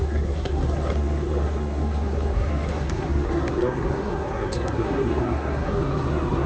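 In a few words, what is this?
engine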